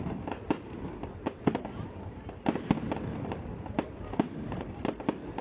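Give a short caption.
Aerial fireworks popping and crackling.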